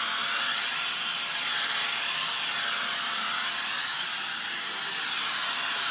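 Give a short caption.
Canister vacuum cleaner running steadily while its floor nozzle is pushed over a gritty mat, the motor's pitch wavering as the nozzle moves, with crackling and rattling of grit and debris being sucked up the hose.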